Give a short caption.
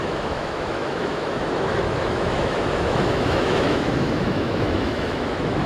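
Ocean surf breaking against a rocky shore: a continuous wash of waves that swells and eases as each one comes in, with wind buffeting the microphone.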